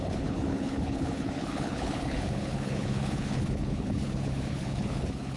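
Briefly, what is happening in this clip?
Small motorboat's engine running steadily under way.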